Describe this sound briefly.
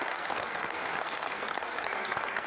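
Applause from the team and crowd: many people clapping at once, a steady dense patter of hand claps.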